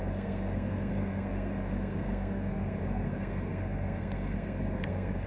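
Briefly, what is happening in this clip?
Bobcat A300 skid steer's diesel engine running steadily as the machine drives and turns.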